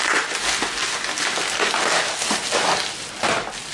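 Plastic padded mailer and bubble wrap crinkling in the hands as a parcel is opened. Irregular crackles, the sharpest about a third of a second in and about two seconds in.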